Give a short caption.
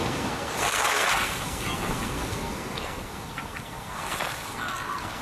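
A flock of waterbirds calling continuously in short honking notes, with the wash of waves swelling and breaking a few times.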